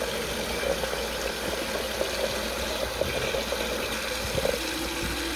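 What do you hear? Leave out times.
A stream of water splashing steadily into a sink basin.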